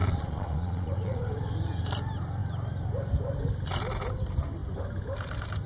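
Four short bursts of rapid camera shutter clicks, like a camera firing continuous frames. The longest and loudest comes about two-thirds of the way through. Faint bird chirps and a steady low rumble run underneath.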